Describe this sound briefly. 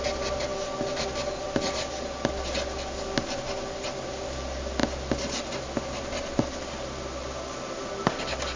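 Soft lead pencil writing on paper: a quiet run of short scratchy strokes and light ticks.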